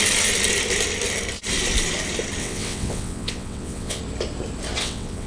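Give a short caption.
Small plastic toy car being batted about on a hardwood floor: a few sharp clicks as it is knocked.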